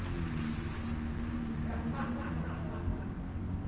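Steady low hum of a vehicle engine running nearby, over a hiss of rain on wet pavement.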